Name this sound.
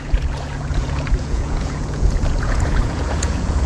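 wind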